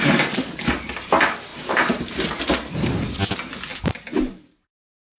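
An old factory Harley-Davidson wiring loom being stripped of its heat wrap by hand: irregular rustling, scraping and clicking of cable, tape and plastic parts, stopping abruptly about four and a half seconds in.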